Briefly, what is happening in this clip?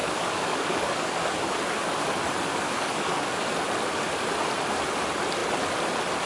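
Running water, a steady even rush that does not change.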